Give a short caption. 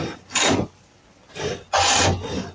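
Wood turning hook cutting cherrywood on a foot-powered pole lathe.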